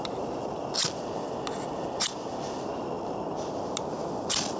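The spine of a Berloga Knife First SE struck down a ferrocerium rod (fire steel) four times, each stroke a short sharp scrape. This tests the spine as a striker, and it throws sparks.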